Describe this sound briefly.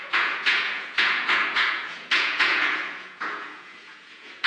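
Chalk writing on a blackboard.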